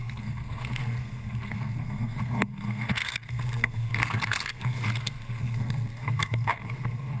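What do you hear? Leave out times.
Small sailing catamaran under way: a steady low rumble of wind and water rushing past the hull, broken by frequent irregular splashes and slaps of water against the boat.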